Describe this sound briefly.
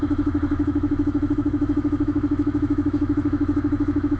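A container truck's diesel engine running steadily at low speed, picked up by a camera mounted on the cab.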